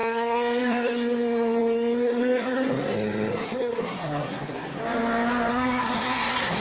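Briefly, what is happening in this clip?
Peugeot 208 rally car engine revving hard through a series of passes, its pitch repeatedly climbing under acceleration and dropping at each lift and gear change.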